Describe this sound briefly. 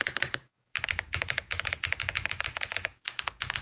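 Steady fast typing on a Chosfox Fox65 custom mechanical keyboard built all-foam, with an FR4 plate, gasket/top mount, Chosfox White Fox switches and Snowfrost PBT keycaps.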